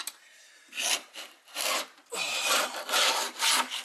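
Hand scraping and rubbing on the pressboard floor of an under-sink cabinet as it is cleaned up: a series of uneven strokes, longer and louder from about two seconds in.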